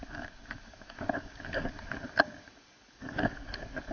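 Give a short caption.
Rubbing and knocking on a camera worn by a springer spaniel puppy as she moves about: fur brushing the microphone, with scuffs and small clicks.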